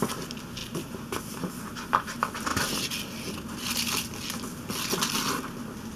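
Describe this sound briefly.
Paper rustling and handling as a hand-sewn book's folded paper signatures and paper wrapper cover are shifted and turned, with scattered light taps and clicks.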